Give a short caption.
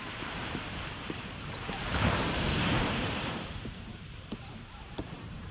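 Small waves breaking and washing up a sandy beach.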